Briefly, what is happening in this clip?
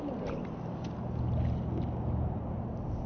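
Kayak paddles pushing and splashing in shallow, muddy water, with a few sharp knocks, as an inflatable tandem kayak grounded on a sandbar is worked free.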